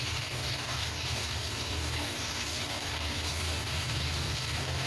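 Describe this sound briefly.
Breaded chicken tenders deep-frying in hot oil in a steel kadai, a steady bubbling sizzle.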